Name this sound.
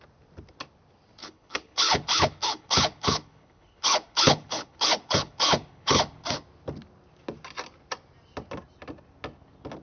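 cordless drill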